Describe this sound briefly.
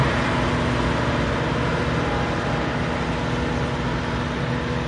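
Claas Jaguar 860 self-propelled forage harvester running under load as it chops maize for silage, a steady heavy engine drone.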